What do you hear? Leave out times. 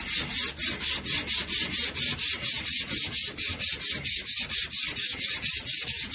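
A strip of abrasive cloth is pulled back and forth shoeshine-style across a carved wooden half-hull, sanding its waterlines.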